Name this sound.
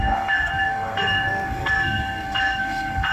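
electric locomotive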